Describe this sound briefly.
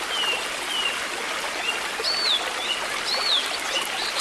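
Stream running steadily with birds calling over it.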